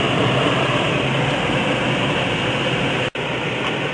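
Steady rushing of air past a glider's cockpit canopy in flight, with a brief drop-out about three seconds in.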